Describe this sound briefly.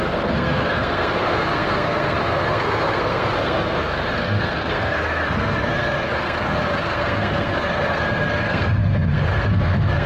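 Honda Civic FD 1.8-litre four-cylinder engine idling steadily with the air-conditioning on, heard from close over the open engine bay, while the radiator and condenser fans are not running on this overheating car.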